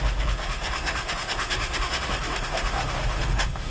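Fountain pen nib scratching faintly on paper in a quick, even run of strokes as it draws continuous loops, a test of how well the Garant Silka's nib and feed keep up a sustained ink flow.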